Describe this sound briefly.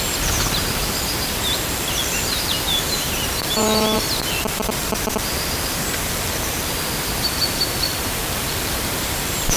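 Wild boar grunting in short rhythmic bursts.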